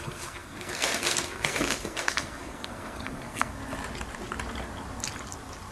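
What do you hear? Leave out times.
Eating sounds: scattered bites, chewing and soft crunches of fried turkey and curly fries, faint and intermittent.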